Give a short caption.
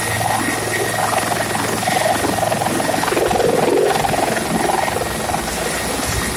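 Turbine helicopter with a four-bladed main rotor lifting off and climbing away, its rotor and engines running steadily.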